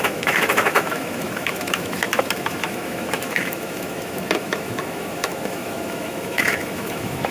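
Hand car wash: faint scattered ticks and patter of water dripping and splashing off a wet car, over a low background hiss.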